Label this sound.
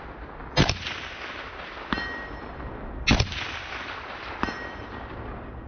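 rifle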